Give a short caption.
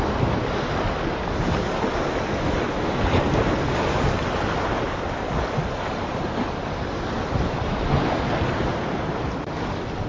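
Ocean surf washing against jetty rocks, with wind buffeting the microphone: a steady rushing noise without distinct events.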